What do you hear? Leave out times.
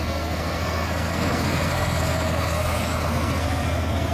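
Diesel-truck-sized engine of an International rollback tow truck running on compressed natural gas, idling with a steady low hum.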